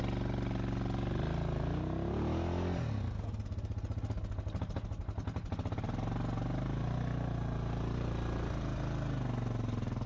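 ATV engine revving to pull out of a muddy spot, its pitch rising and falling about two to three seconds in, then running steadily under load as the machine climbs the dirt trail.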